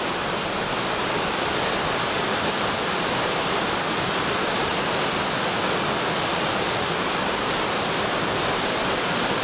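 Rushing water of a mountain river or falls: a steady, even rush with no breaks.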